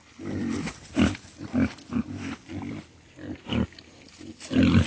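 Young pigs grunting: a string of short, low grunts, growing louder near the end.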